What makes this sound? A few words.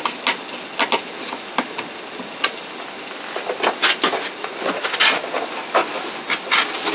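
plastic conduit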